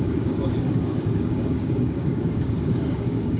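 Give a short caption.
Airliner engine noise heard from inside the passenger cabin during the landing approach: a steady, loud, low rumble.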